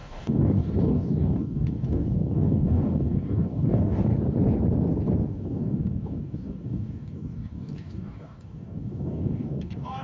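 Wind buffeting the microphone: a loud low rumble that starts suddenly, is heaviest in the first half and eases off before swelling again near the end.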